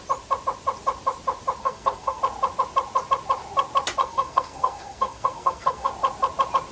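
Southern yellow-billed hornbill calling: a long, even run of short notes at about five a second, which stops just before the end.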